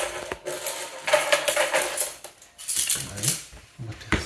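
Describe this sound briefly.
Plastic baby toy keys rattling and clinking in long spells as a puppy mouths, shakes and tugs at them, with quieter gaps in between.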